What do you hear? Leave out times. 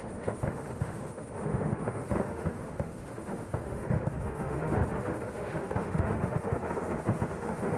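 Fireworks display.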